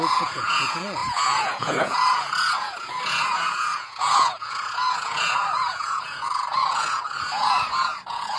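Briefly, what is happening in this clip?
A migrating flock of cranes calling in flight overhead: many overlapping rolling calls from the birds all at once, unbroken throughout.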